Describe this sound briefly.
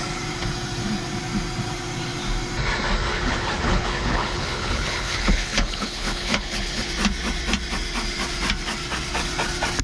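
Hand scrubbing and wiping of a ribbed rubber truck-cab floor mat with a brush and a microfiber towel.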